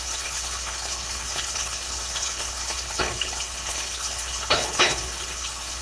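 Tilapia fillets frying in olive oil in a cast-iron skillet: a steady sizzle with fine crackling as pieces of onion are added to the pan. Three short, louder sounds stand out, one about halfway through and two close together near the end.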